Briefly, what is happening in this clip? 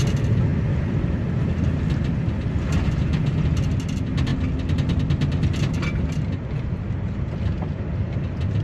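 Lorry driving at a steady pace on a rough, patched road: a low, steady drone of diesel engine and tyre noise, with frequent short rattles and knocks throughout.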